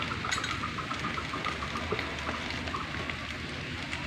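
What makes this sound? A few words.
wood fire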